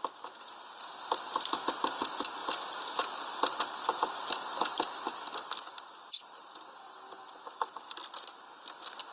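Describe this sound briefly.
Small birds pecking and scrabbling among sunflower seeds and husks on a feeder tray.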